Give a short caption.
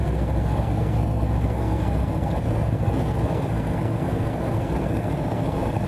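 A boat's engines running steadily under way, a low drone mixed with the rush of water from the churning wake.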